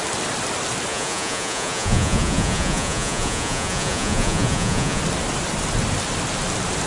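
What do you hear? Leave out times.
Steady heavy rain with thunder.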